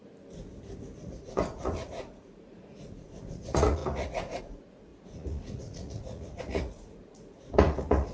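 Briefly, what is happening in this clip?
Knife sawing through a baked meatloaf and knocking down onto the cutting board, in several short spells of cutting with pauses between slices.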